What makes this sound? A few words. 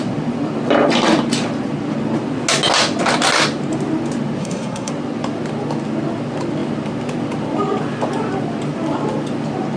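hand tools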